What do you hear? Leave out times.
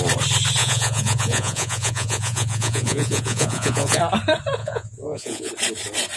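Folding pruning saw cutting through a thick branch of a kimeng (Chinese banyan) bonsai in rapid, even back-and-forth strokes.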